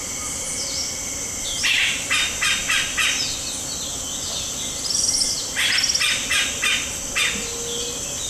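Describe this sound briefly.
Tropical rainforest ambience: birds calling.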